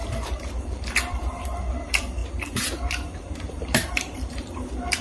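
A person eating: chewing, with irregular sharp clicks of a spoon against a metal serving tray over a steady low hum.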